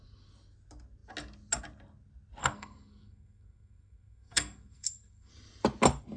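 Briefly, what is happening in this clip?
An open-ended spanner clicking and tapping against the lock nut and threaded metal barrel of a tachometer sensor as the nut is tightened on a steel bracket: about a dozen short metallic clicks at irregular intervals, with quiet gaps between them.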